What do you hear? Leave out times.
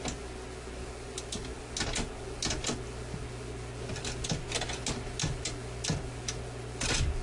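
Irregular small metallic clicks and taps of the suitcase record player's idler arm, bracket and spring being handled.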